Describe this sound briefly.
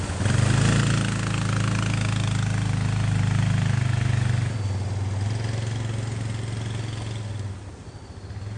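Four-wheeler (ATV) engine running as it is ridden.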